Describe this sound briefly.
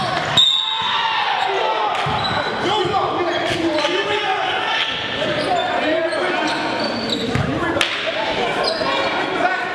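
Indoor basketball game: a ball bouncing on the hardwood court amid players' and onlookers' voices, echoing in a large gym.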